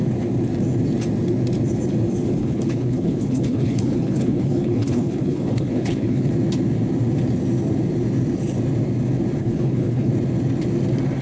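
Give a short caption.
Steady cabin noise aboard an Airbus A330-200 descending toward landing: a constant low rumble of engines and airflow, with a few faint ticks.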